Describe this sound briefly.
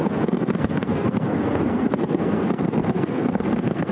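Aerial fireworks display: a dense, unbroken barrage of shell bursts and crackling, the bangs coming too fast to tell apart.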